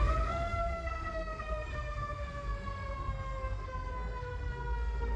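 A mechanical siren winds up, climbing steeply in pitch for about a second, then slowly winds down in a long falling tone, over steady low background noise.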